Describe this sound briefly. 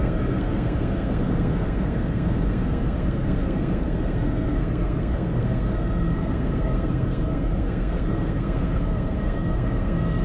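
Helicopter in flight: the steady, unchanging noise of rotor and engine in the cabin, with a thin steady whine above it.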